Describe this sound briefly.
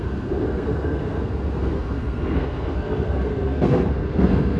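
Keikyu 1000 series electric train with a Mitsubishi full-SiC VVVF traction system running at speed, heard from inside the car: a steady rumble of wheels and running gear.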